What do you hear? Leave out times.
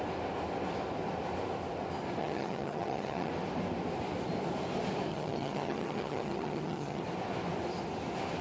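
R160 subway car running at speed, heard from inside the car: a steady loud rumble of wheels on rail and running gear, with occasional faint clacks over the rail joints.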